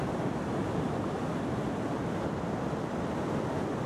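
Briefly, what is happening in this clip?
Fast Himalayan river rushing over stones in whitewater rapids: a steady, loud rush of water.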